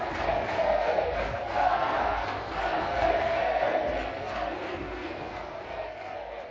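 Large crowd of basketball fans in an arena chanting together in surging waves over a steady low beat, fading out over the last couple of seconds.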